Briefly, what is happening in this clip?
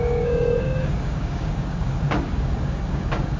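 Telephone dial tone cutting off as a number is keyed in: a quick run of about nine short keypad (DTMF) beeps.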